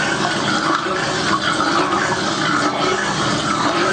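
1949 Maytag AMP automatic washer washing a load of towels: water sloshing and churning steadily in the filled tub.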